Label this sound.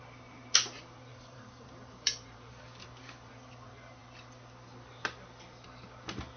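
clicks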